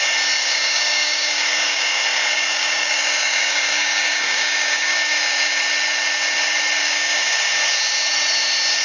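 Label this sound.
CNC router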